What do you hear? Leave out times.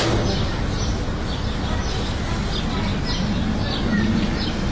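Small birds chirping over and over in the background, short high chirps throughout.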